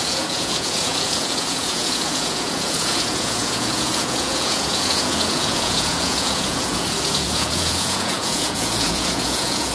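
Garden hose running without a break, its water gushing and splashing onto a tiled floor in a steady stream.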